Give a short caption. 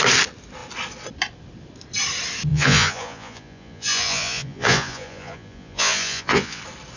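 Kitchen prep sounds in a string of separate scrapes and taps: batter ladled into a frying pan, a knife spreading butter over a stack of thin pancakes, and a knife chopping onion on a wooden board.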